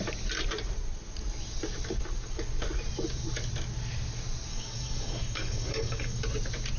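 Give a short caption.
Small metal parts clicking and clinking as a carburetor and its throttle linkage are handled and fitted onto a small engine, in scattered short clicks over a steady low rumble.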